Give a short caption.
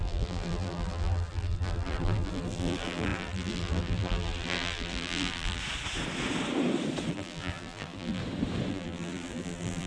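Wind buffeting the microphone of a body-worn action camera while a skier runs across tracked snow.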